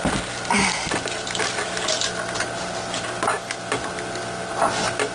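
Metal internals of a 4L80E transmission clicking and knocking against the case as the shaft is worked by hand to draw the parts out. The sound is a scattering of irregular clicks and knocks, the largest about a second and a quarter in and around three seconds in, over a steady low hum.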